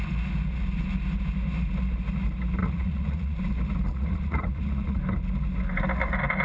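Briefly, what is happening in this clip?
Water rushing and splashing along the hull of a sailboat heeled under sail, over a steady low rumble of wind on the microphone.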